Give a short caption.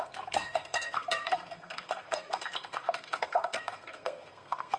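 Wire whisk beating six raw eggs in a glass bowl.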